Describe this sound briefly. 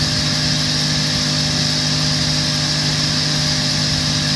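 CNC stone router's spindle running with its bit cutting into a stone slab.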